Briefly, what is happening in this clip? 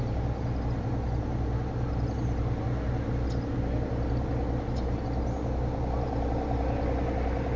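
A steady engine drone with a deep hum and overtones, slowly growing louder.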